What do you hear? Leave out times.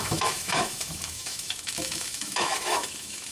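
Sausages sizzling in a frying pan, a steady hiss, with several sharp clicks of metal tongs against the pan as the sausages are handled.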